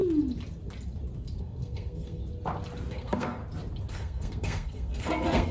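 Kitchen work at a sink: water splashing and dishes knocking, with a few sharp knocks partway through and a dull thump near the end.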